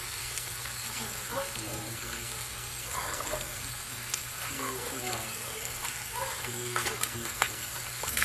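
Sliced potatoes sizzling steadily as they fry in oil in a pan, with a few sharp clicks near the end.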